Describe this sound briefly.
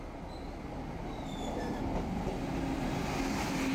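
JR East KiHa E200 series-hybrid railcar, two cars, pulling into the platform.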